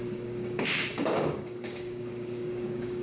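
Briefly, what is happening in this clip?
Pool balls clacking during a shot.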